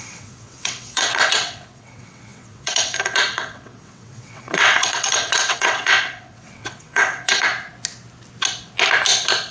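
Metal hand wrenches clicking and clinking on the chain-adjuster bolts of a dirt bike's swingarm, in about six short spells of rapid clicks, during chain tension adjustment.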